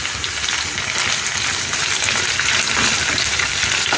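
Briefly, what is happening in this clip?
Small chicken pieces sizzling in sunflower oil in a non-stick frying pan, with light scraping and clicks as a wooden spatula stirs and turns them.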